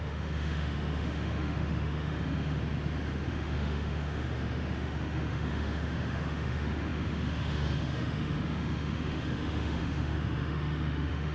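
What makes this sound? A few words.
engine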